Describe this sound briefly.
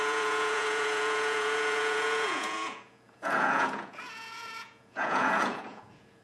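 Omnibot 2000 toy robot's arm gear motors whirring with a steady high whine as it lifts a glass, the pitch wavering briefly a few times.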